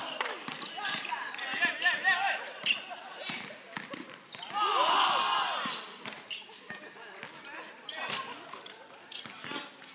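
Basketball bouncing on a hard outdoor court, repeated thuds throughout, with players' voices calling out over it, loudest at the start and around the middle.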